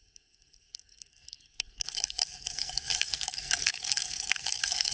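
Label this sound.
wind and rain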